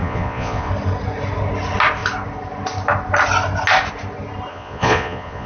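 Knife cutting okra on a plastic cutting board: scattered sharp knocks of the blade against the board, the loudest about three and a half seconds in.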